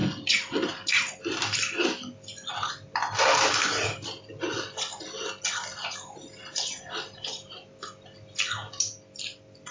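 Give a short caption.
Biting and chewing chunks of frozen green ice close to the microphone: irregular wet, crackly crunches and slurps of melt water.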